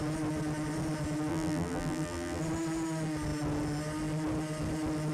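Quadcopter drone's motors and propellers running with a steady, loud buzz that drifts slightly up and down in pitch, over a rough low rumble.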